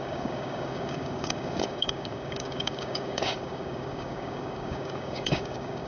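A few faint, sharp metallic clicks of valve-train assembly on a Triumph TR4 cast-iron cylinder head: the valve spring compressor and the valve springs, collars and keepers clicking as each valve is fitted. The loudest click comes near the end.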